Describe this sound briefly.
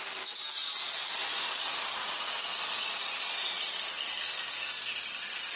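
A few knocks.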